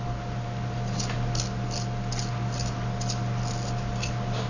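A run of short, dry scratching strokes, about two to three a second, starting about a second in and stopping shortly before the end.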